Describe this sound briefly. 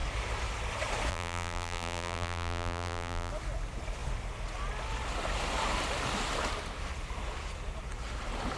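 Small waves lapping and washing up the sand at the water's edge, with a steady low rumble of wind on the microphone.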